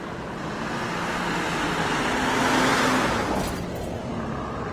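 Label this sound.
siren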